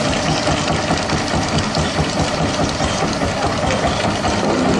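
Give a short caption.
Engine of a long-tail wooden lake boat running with a rapid, steady chugging.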